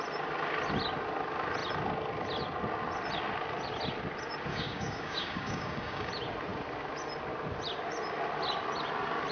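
Police helicopter flying overhead, its rotor and engine noise a steady rushing drone. Short high chirps repeat over it about twice a second.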